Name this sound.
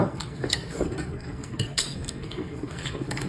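cutlery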